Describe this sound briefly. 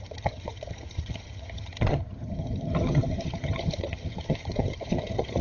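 Sound heard underwater on a reef: a muffled wash of moving water with scattered clicks and knocks.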